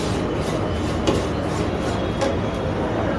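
Wooden spatula stirring a dry, crumbly khoya and coconut mixture in a nonstick frying pan: soft scraping with a couple of light taps, over a steady faint hiss.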